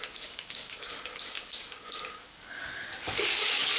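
Several short scraping strokes of a razor through lathered stubble, then a tap turned on about three seconds in, water running steadily into the sink.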